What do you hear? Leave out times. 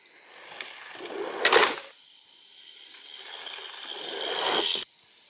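Mountain bikes rolling past one after another on dirt singletrack. Each pass is a rush of tyre noise that swells as the bike nears, several cut off suddenly.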